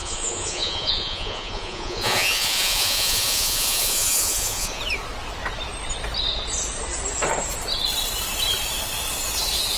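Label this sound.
power saw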